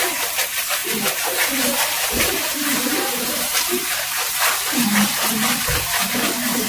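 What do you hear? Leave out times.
Mysore pak batter of gram flour and sugar syrup sizzling and crackling in hot ghee in a kadai as it is stirred with a wooden spatula.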